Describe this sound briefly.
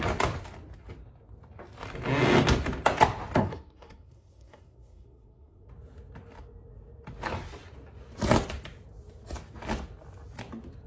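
3M satin grey vinyl wrap film crackling and rustling as gloved hands press and work it around a car door handle.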